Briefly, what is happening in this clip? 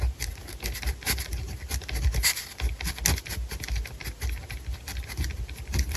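Pen tip scratching across paper while Chinese characters are handwritten: a steady run of quick, short, irregular strokes and ticks with soft low taps of the pen on the page.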